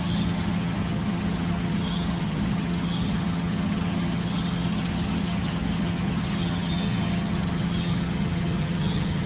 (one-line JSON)
{"title": "Unnamed Road, Московская обл., Россия - Power line crackle", "date": "2021-06-15 20:00:00", "description": "There is power line cracle sound after the rain and with some nature and other sounds like thunder, flies, birds' singing and etc...\nRecorded with Zoom H2n in MS mode", "latitude": "56.22", "longitude": "38.13", "altitude": "190", "timezone": "Europe/Moscow"}